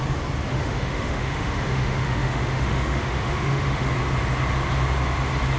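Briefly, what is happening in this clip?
Heavy multi-axle military missile-launcher trucks driving slowly past close by, their engines running with a steady low hum over the hiss of tyres on the wet road.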